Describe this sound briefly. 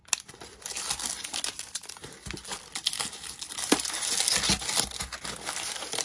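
Topps baseball card pack wrapper being torn open and crinkled by hand, with many sharp crackles.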